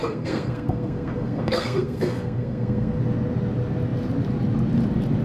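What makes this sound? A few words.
cough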